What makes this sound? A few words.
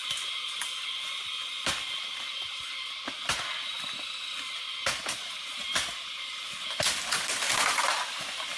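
chopping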